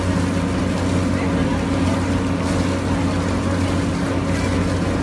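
Motorboat engine running steadily, an even low hum, with a hiss of water and wind over it.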